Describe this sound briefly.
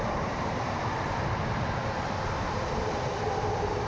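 Tokyo Metro 15000-series electric train running alongside the platform with a steady rumble of wheels on rail.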